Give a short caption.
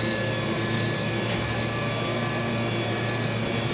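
Steady hum and whir of assembly-line machinery, with a constant low drone and a few steady tones over a hiss.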